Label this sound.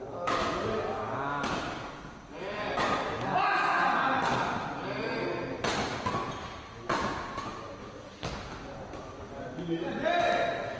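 badminton racket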